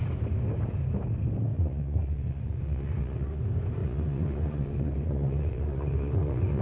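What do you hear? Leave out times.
Steady wind rumble buffeting the microphone on a moving motorbike, with the bike's engine running beneath it.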